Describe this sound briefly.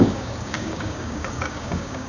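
Birds calling outdoors, with a few short knocks.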